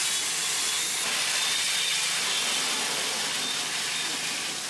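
High-pressure washer jet spraying water onto a car's wheel and lower body panels: a loud, steady hiss.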